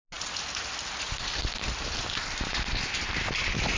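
Heavy rain falling, with water pouring off a roof edge and splashing in irregular drops and splats. The sound starts abruptly a moment in.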